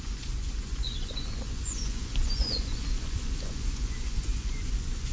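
Steady breeze with a light pattering rustle of leaves, and a few short, high bird chirps between about a half and two and a half seconds in.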